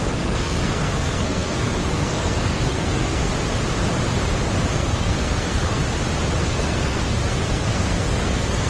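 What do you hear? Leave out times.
Mae Klang Waterfall pouring down in heavy flow: a loud, steady rushing of falling water.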